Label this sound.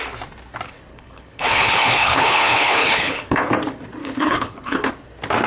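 electric screwdriver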